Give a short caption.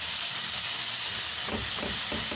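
Raw pork belly slices sizzling in hot oil in a frying pan, just starting to fry toward crisp and golden brown.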